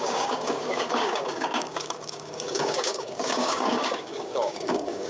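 Glowing charcoal dumped out of a chimney starter onto a metal grill grate, the pieces clattering and clinking against each other and the grate in a run of short knocks.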